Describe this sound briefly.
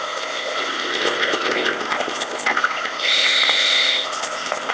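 Scuba regulator breathing heard underwater.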